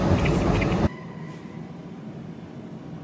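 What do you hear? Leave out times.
Gym treadmill running.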